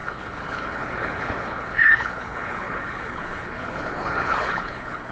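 Sea water sloshing and lapping around a swimmer and the camera held at the water's surface. A short, high-pitched squeak about two seconds in is the loudest sound, and a hummed voice starts near the end.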